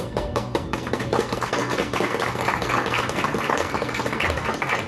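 Audience applause in a small theatre: a few separate claps at first, filling within about a second into steady clapping from the crowd.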